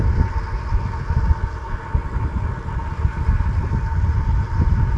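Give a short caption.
Wind buffeting the microphone and road rumble from a vehicle travelling along a paved road, in irregular gusts, with a faint steady high whine.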